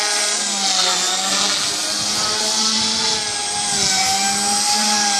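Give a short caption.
Align T-Rex 150 micro electric RC helicopter flying aerobatics: a steady whine from its motor and rotor blades that wavers up and down in pitch as it manoeuvres, with a few brief louder surges.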